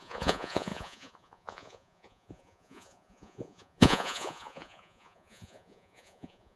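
Chunks of wood and branches dragged out of a muddy rut and thrown aside: rustling and crunching, with boots squelching in mud. One heavy thud about three and a half seconds in as a thrown piece lands on the ground.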